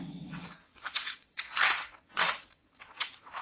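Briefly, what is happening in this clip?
Clear plastic blister tray crackling and snapping, with small brass air-fitting adapters clicking, as the pieces are pried out of their moulded slots: two runs of sharp crackles and clicks.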